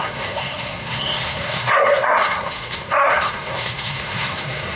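Weimaraner puppies yipping: three short, high yips, two close together about two seconds in and a third about a second later, over light scuffling in wood-chip mulch.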